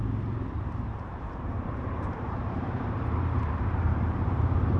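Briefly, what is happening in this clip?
A motor vehicle passing by.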